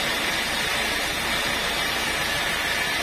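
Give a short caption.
Sawmill log band saw ripping lengthwise through an acacia log: a steady, even noise of the blade in the wood over the running machine, with a high whine.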